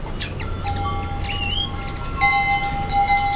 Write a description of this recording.
Ein Tag später zur gleichen Zeit: Die Ziegen ziehen allmählich weiter.